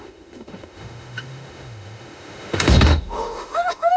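Rear bench seat of a VW Transporter camper being folded down into a bed: quiet rubbing and handling sounds, then one loud thunk about three seconds in as the seat drops flat.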